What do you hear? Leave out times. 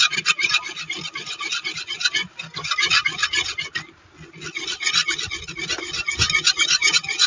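Metal spoon scraping and rubbing against the inside of an aluminium pot as a yogurt mixture for yakhni is stirred continuously, in a quick, even run of strokes.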